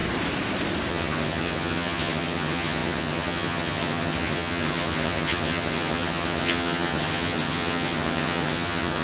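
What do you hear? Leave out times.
Water falling from a wall of tiered bowl-shaped fountain basins and splashing steadily into the pool below, a constant rain-like rush.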